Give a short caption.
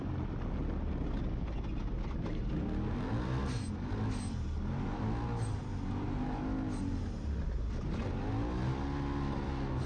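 Side-by-side UTV's engine revving up and falling back over and over as it races around a dirt motocross track. There are occasional sharp knocks now and then.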